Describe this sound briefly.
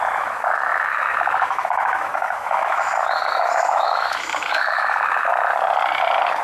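A large chorus of many frogs calling together from a pond, a dense unbroken mass of rapid trilling and croaking.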